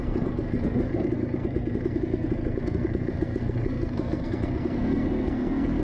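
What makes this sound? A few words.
dirt bike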